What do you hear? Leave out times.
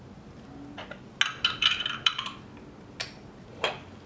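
Plastic LEGO DUPLO bricks clattering and clicking as they are picked through, handled and knocked together and against a wooden floor, in irregular clusters of sharp knocks.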